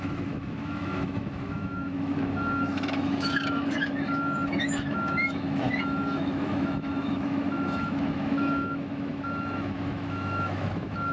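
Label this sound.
excavator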